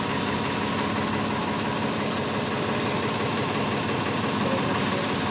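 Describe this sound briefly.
Farmtrac 45 Powermaxx tractor's three-cylinder diesel engine running steadily at idle just after starting.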